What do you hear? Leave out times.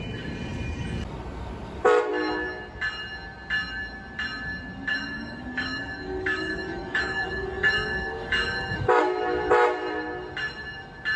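Trains at a station.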